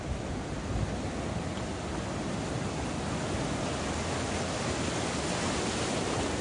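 Light ocean surf breaking and washing in as foam: a steady rush of water that swells a little in the second half and eases near the end.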